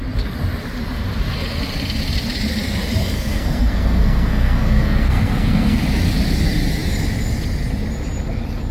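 A motor vehicle passing by: its noise swells to a peak about halfway through and fades again, over a steady low rumble.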